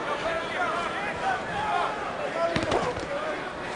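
Boxing arena crowd noise with scattered shouts, and a couple of sharp punch thuds a little under three seconds in.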